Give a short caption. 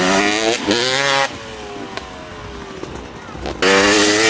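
Motocross dirt bike engine revving in loud bursts, its pitch sweeping up and down.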